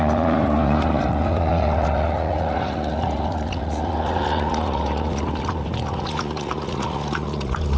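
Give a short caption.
A dog eating wet ground raw meat from a stainless steel bowl, with many small wet chewing and lapping clicks.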